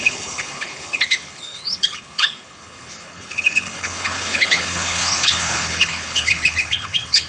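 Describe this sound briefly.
Long-tailed shrike (cendet) calling.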